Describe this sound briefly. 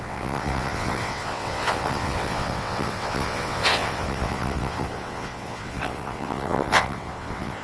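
Cat 312B excavator running steadily under load as it digs and loads soil into a dump truck, with four sharp knocks from the working machine.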